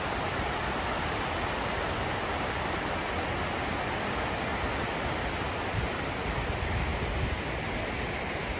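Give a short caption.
Steady rushing of water falling down the walls of the 9/11 Memorial reflecting pool, an artificial waterfall.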